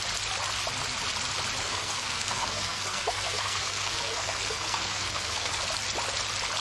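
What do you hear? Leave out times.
Pool water-feature wall: many thin streams of water running down a curved stone wall and splashing into the swimming pool, a steady even splashing and trickling.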